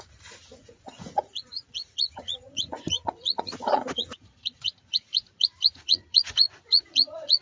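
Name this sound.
chicks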